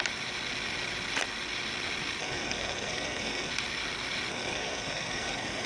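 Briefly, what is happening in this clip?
Steady background hiss with a few sharp clicks.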